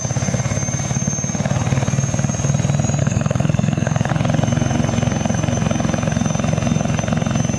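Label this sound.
helicopter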